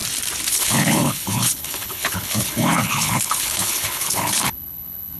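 Dachshund growling in short, irregular bursts while playing with a basketball, with a few clicks and knocks from its mouth on the ball. The sounds stop about four seconds in.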